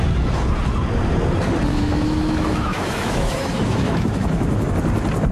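Car-chase soundtrack from a film: cars racing with loud, dense engine and tyre noise, and a brief squeal-like tone about one and a half seconds in.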